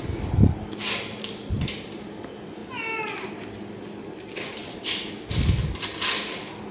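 Dry kibble rattling and scraping as a hand stirs it in a stainless steel bowl, with a few dull thumps. A cat gives one short meow about three seconds in.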